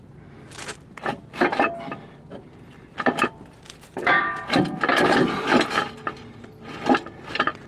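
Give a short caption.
Scattered metallic clicks and clanks from a steel jack handle and a heavy-duty jack stand as the motorhome coach is jacked up.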